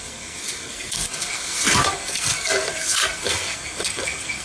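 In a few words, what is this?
dishes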